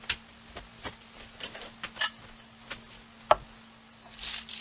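Light clicks and knocks of kitchen items being handled on a wooden cutting board, then a sharper, briefly ringing clink about three and a half seconds in as a ceramic plate is set down. A short rustle near the end.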